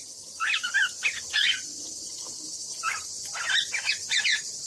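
Cockatiel chirping: quick, shifting chirps and whistles in two bouts, about a second in and again past three seconds.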